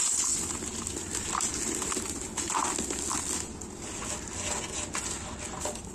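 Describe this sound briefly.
Dry sand-cement clumps crumbling and crunching between gloved hands, with powder and grit falling back into a plastic tub. Irregular crackling.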